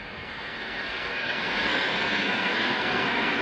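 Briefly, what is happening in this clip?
Russian electric multiple-unit commuter train (elektrichka) passing close by: the rushing of its wheels on the rails grows steadily louder as it approaches.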